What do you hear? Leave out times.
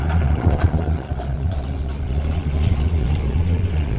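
Passenger ship's engine running on deck, a steady low rumble with a constant hum.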